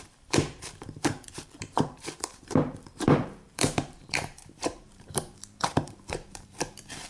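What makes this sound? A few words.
slime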